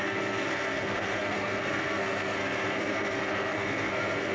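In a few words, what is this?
metal lathe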